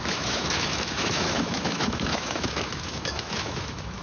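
Leaves and dry twigs rustling and crackling as a person forces their way into dense undergrowth, a busy run of small snaps and brushing that eases off near the end.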